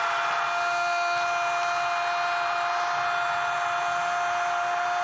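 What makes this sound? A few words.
commentator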